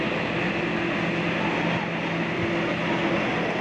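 Steady rushing hum of the ventilation blowers that keep an air-supported sports dome inflated, with a constant low tone underneath.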